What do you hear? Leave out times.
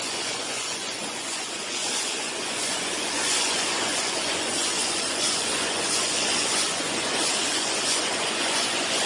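Steady mechanical noise of a nail conveying line running: a spring-mounted vibrating hopper full of nails and an inclined cleated belt conveyor carrying the nails up to the weigher.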